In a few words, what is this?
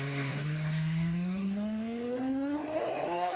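car engine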